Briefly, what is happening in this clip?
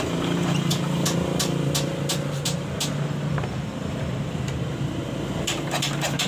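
A 186F air-cooled single-cylinder diesel being turned over while its injection pump's fuel delivery is tested.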